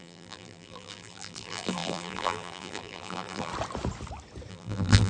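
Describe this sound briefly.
Kayak paddling: paddle strokes splashing in the water.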